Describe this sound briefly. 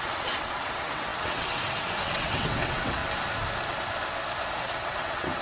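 Chicken burgers sizzling in a non-stick griddle pan on an induction hob: a steady frying hiss.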